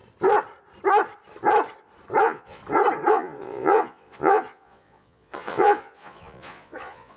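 Great Dane and Rottweiler barking angrily: a quick run of about seven loud barks roughly every half second, a short pause, then a few more barks, some of them fainter.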